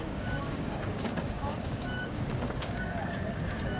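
A large group of cyclists riding together: a steady rolling rumble with the chatter and calls of many riders mixed in, and scattered short high chirps and ticks from the bikes.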